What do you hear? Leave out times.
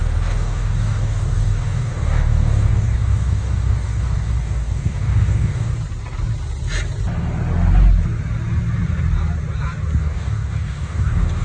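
Komatsu D20P mini bulldozer's diesel engine running steadily with a deep, low note.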